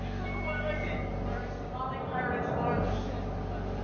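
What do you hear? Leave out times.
People talking in a room, with a steady low hum underneath.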